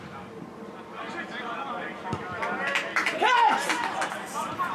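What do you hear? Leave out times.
Players' and onlookers' voices shouting and calling across an outdoor football pitch, with occasional sharp thuds of the ball being kicked.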